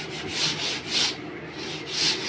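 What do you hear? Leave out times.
Hand rubbing and scraping along the edge of a melamine-faced particle board door as an edge-banding strip is worked on, in runs of quick strokes.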